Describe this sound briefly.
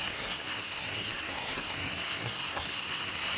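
Dirt bike riding at speed, heard from a helmet-mounted camera: engine noise blended with strong wind rush over the microphone.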